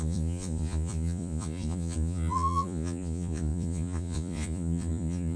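A baby macaque gives one short, slightly rising coo call about two seconds in, with a second call starting at the very end. Under it runs a steady low rumble with scattered small clicks.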